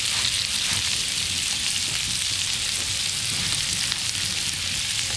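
Skin-on herring fillets sizzling in oil and butter in a hot frying pan: a steady, crackling hiss.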